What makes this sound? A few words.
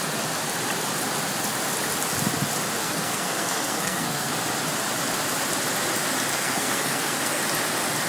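rain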